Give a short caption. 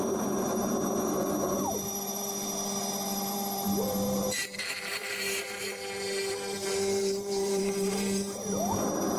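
DIY CNC router running: a steady spindle hum and whine, with two stretches of louder motor noise as the gantry moves. Each stretch rises in pitch as it starts and falls as it stops.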